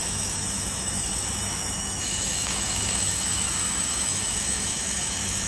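LaserMen LM-2000 handheld fiber laser welder running a bead on sheet metal without filler wire: a steady rushing hiss with a low hum underneath, which gets a little fuller and louder about two seconds in.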